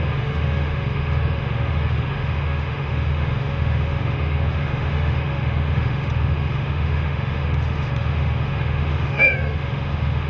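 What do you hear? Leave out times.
DD14 rotary snowplow locomotive's diesel engine running steadily with a low, even throb.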